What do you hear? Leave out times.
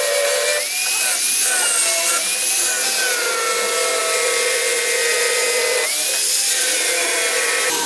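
Angle grinder with a sanding disc running against wood held in a bench vise, sanding it to shape. Its whine dips and rises in pitch as the disc bites and eases off.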